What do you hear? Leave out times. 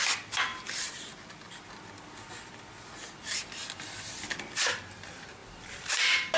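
A few light clicks and knocks of metal being handled.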